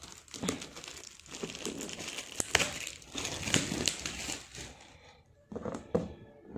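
Shiny foil gift-wrap being peeled and pulled off a cardboard box: irregular crinkling and rustling with a few sharp crackles, easing off briefly near the end.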